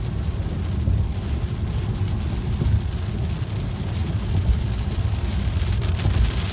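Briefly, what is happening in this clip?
Heavy rain pelting a moving car's windshield and roof, heard from inside the cabin over a steady low road rumble.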